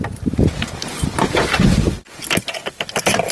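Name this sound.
keys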